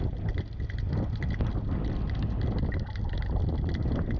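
Steady rumble of wind on the microphone over surf, with light ticking from a spinning fishing reel being cranked.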